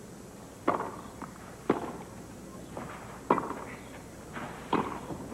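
Tennis rally on a clay court: the ball is struck hard by rackets four times, each hit a second or so after the last, with fainter knocks between.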